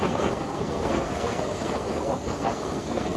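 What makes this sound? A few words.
wind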